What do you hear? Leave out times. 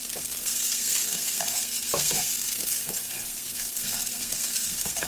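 Leftover rice and mixed vegetables sizzling in oil in a wok while a wooden spatula stirs and scrapes them around, with scattered clicks of the spatula against the pan.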